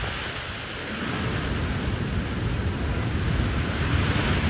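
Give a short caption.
Heavy rain and hail falling in a storm: a dense, steady hiss with a few low rumbles.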